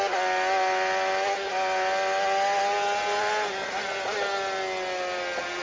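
An engine running at high, fairly steady revs, its pitch wavering slightly and sagging a little in the second half.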